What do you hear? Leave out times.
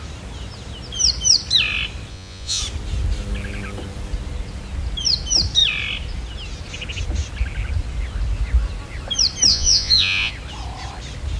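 Wild birds calling.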